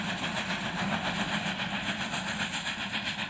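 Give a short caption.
Two narrow-gauge steam locomotives, Lyn and Lyd, hauling a train of coaches past, with steam exhaust and hiss over the quick clickety-clack of the coaches' wheels on the rail joints.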